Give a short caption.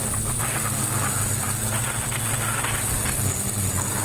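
Multirotor drone's electric motors and 15x5.5 propellers buzzing steadily in hover, heard up close from a camera on the frame.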